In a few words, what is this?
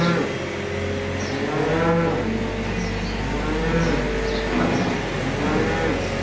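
cattle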